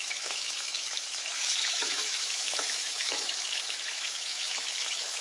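Spice-marinated fish pieces sizzling and crackling steadily in hot oil in a frying pan, with a few clicks of a slotted metal spatula against the pan as the pieces are turned.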